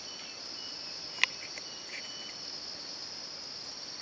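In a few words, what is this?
insects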